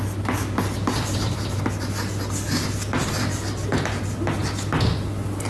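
Chalk writing on a chalkboard: a run of short taps and scratches as a line of words is written, coming thick at first and sparser later, over a steady low hum.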